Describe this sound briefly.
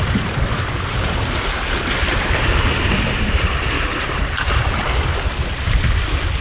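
Small waves washing and splashing against the boulders of a rock jetty, with wind rumbling on the microphone.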